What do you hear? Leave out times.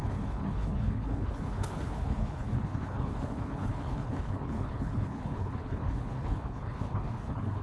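Steady low rumble of a car driving, heard from inside the cabin.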